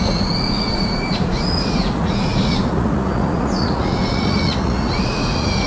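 A bird calling faintly, a run of whistled notes, each held half a second to a second and a half and repeated with short gaps.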